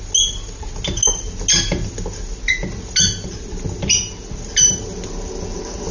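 The wooden handle on the flywheel of a hand-turned burin fixe (fixed-graver) watchmaker's faceplate lathe squeaking as the wheel is cranked: about seven short, high squeaks, unevenly spaced under a second apart.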